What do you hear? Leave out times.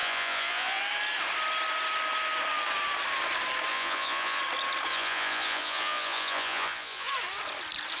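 Car driving in city traffic, heard from inside the car.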